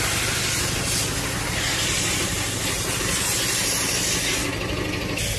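Compressed-air paint spray gun hissing in on-and-off stretches while primer is sprayed, over a steady low machine rumble. The hiss drops out briefly about four and a half seconds in, then resumes.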